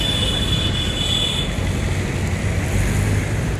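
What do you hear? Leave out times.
Street traffic noise: a steady low rumble of passing vehicles.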